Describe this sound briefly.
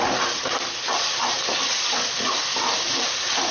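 Chopped shallots, green chillies, curry leaves and ginger-garlic paste sizzling in hot oil in a black pot, with a wooden spatula stirring and scraping through them in quick, irregular strokes. They are being sautéed until the raw smell of the ginger-garlic cooks off.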